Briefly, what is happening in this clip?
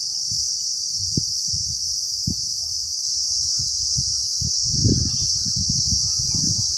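A steady, high-pitched insect chorus drones without a break, with irregular low rumbles underneath it.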